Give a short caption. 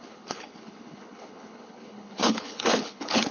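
Honeybees buzzing over an open hive.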